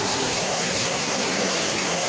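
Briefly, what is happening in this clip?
White-water river rapids rushing over and between boulders: a steady, loud, even rush of water.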